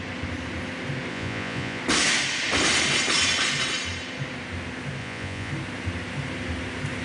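A 55 kg barbell loaded with bumper plates dropped from overhead onto the rubber gym floor about two seconds in: one loud bang, then two smaller bounces, with the plates' ringing rattle dying away over about a second.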